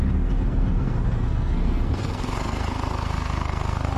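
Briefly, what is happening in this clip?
Motorcycle engine running close by with a fast, even pulsing beat.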